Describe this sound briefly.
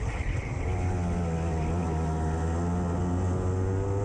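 Racing kart engine heard from on board at full race pace, its pitch climbing along the straights and dropping as the driver lifts for corners, several times over.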